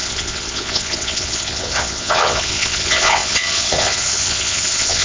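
Onion, scallion, sweet pepper and saltfish sizzling in a metal pot with a little water just added, stirred with a spoon that scrapes and clicks against the pot. The sizzle grows louder about halfway through.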